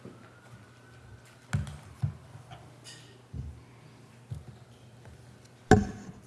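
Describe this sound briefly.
A few sudden thuds and knocks as a speaker reaches a wooden lectern and settles in, handling the lectern, microphone and his papers.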